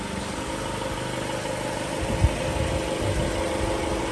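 2017 Ram ProMaster City's 2.4-litre Tigershark MultiAir four-cylinder engine idling as the van creeps forward, with a short thump about halfway through.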